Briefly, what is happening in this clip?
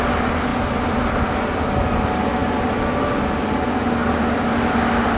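Diesel engine of a Grove mobile crane running steadily.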